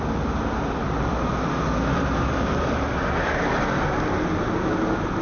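Busy city street ambience: a steady bed of traffic noise that swells louder about three and a half seconds in.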